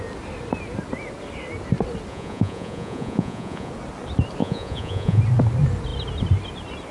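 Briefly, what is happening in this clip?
Outdoor rural ambience: scattered sharp knocks and clicks.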